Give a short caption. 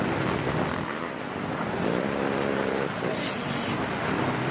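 Off-road dirt-bike engines revving as bikes race past through mud, their pitch rising and falling with the throttle.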